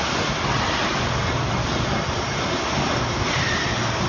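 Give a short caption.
Thermoforming production machinery running in a plastics plant: a loud, steady mechanical din of low hum and hiss.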